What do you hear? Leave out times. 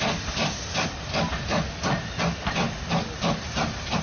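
Two steam locomotives double-heading a train, one of them GWR King class 4-6-0 No. 6023 King Edward II, working away under steam.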